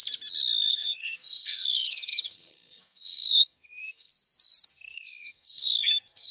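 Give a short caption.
Bird-lure recording of golden-bellied gerygone and white-eye calls layered with another small songbird: a dense, unbroken run of high, falling and sliding whistles, with bursts of buzzy chattering between them.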